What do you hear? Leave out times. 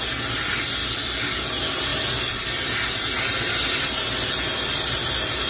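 Glassblowing bench torch burning with a steady, even hiss as glass is worked in its flame.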